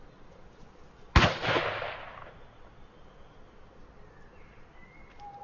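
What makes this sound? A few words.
rifle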